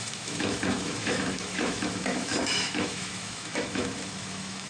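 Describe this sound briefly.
Sliced onions sizzling in hot oil in a metal pot while a slotted metal spatula stirs and scrapes them in repeated short strokes, browning them toward golden brown.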